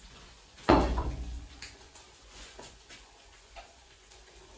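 A single heavy clunk about a second in as kitchenware is set down on a wooden worktop, followed by a few light clicks and taps of a metal utensil working in a non-stick frying pan.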